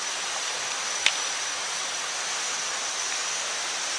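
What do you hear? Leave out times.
Steady sizzling hiss of pork, meat and an egg frying on a hot stone over a fire, with a steady high-pitched whine over it and a few sharp clicks.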